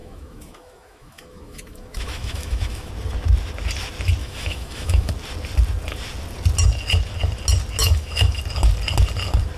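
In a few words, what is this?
whisk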